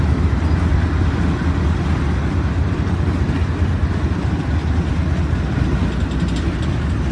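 Norfolk Southern freight train rolling through the yard, a steady low rumble.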